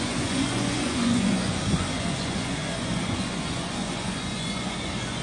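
Shrimp-pond aerators running: a steady mechanical hum over the wash of churning water.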